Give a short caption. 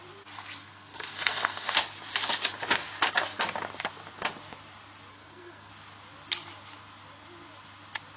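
Packaging being opened and handled by hand.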